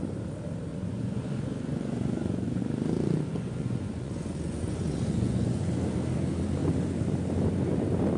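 Wind buffeting the microphone during a ride in city traffic, a steady low rumble, with a vehicle engine running underneath that swells a little near the middle.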